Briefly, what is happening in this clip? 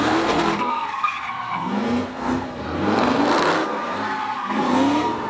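Cars doing donuts: engines revving up and down again and again, with tyres squealing and skidding on the pavement.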